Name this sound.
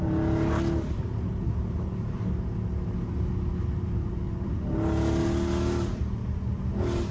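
car exhaust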